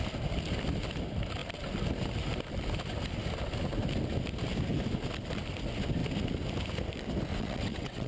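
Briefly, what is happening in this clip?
Strong gusty wind buffeting a GoPro's microphone on a box kite flying in 20–30 mph winds.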